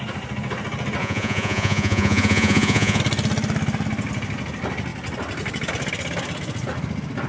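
A three-wheeler's small engine running with a fast, even putter as it passes close. It grows louder to a peak about three seconds in, then fades, swelling again briefly later.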